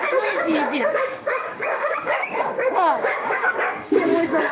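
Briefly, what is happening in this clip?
A group of puppies yipping and whining nonstop, many high calls overlapping.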